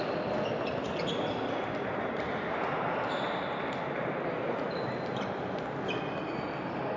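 Table tennis balls clicking off bats and tables in a busy sports hall, many short irregular clicks overlapping from several tables over a steady murmur of the hall.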